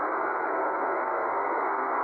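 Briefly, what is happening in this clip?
Eton Elite Executive shortwave receiver in lower-sideband mode on 40 meters, giving a steady hiss of band static with no station transmitting. The noise is held to a narrow voice-width band and sounds thin and muffled.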